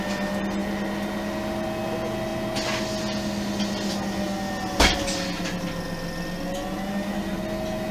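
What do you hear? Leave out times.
MAN NG 273 LPG articulated bus with Voith automatic transmission, heard from inside.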